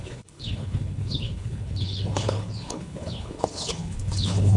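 Small birds chirping outdoors: short, high, quick downward chirps repeated many times. Under them runs a low hum that swells louder near the end.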